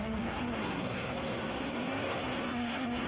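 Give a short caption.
Turbocharged diesel engine of a pro stock pulling tractor running flat out under load as it drags a weight-transfer sled down the track.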